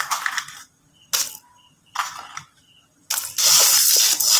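A few short, light rustles, then from about three seconds in a hand stirring dry whole spices (coriander and cumin seeds with dried red chillies) in a bare metal kadai: a dense, gritty rustle of seeds scraping and sliding on the metal.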